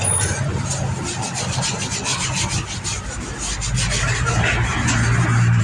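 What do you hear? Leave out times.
A hand rubbing back and forth over the face of a wooden cutting board, a quick run of short rubbing strokes.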